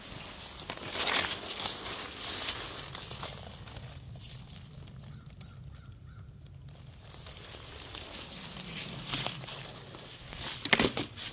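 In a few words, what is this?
footsteps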